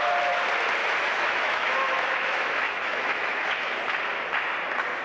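Large crowd applauding in a sports hall, thinning toward the end so that scattered single claps stand out.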